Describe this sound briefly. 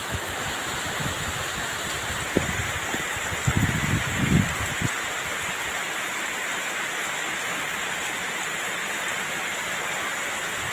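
Heavy rain falling steadily, mixed with the rush of a swollen, muddy flood stream. A few low thumps on the microphone.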